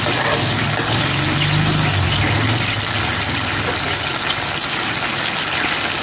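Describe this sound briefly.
Fish-sauce and sugar sauce bubbling and sizzling as it simmers and reduces in a frying pan, over a steady low hum.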